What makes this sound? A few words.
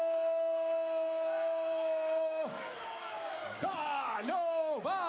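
announcer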